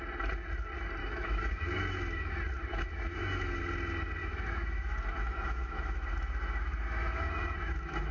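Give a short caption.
Motorcycle engines idling in a stopped group with a steady note.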